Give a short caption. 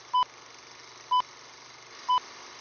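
Film countdown leader sound.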